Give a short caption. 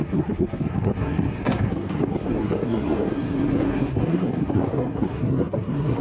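Military vehicle engine running as it drives over a dirt track.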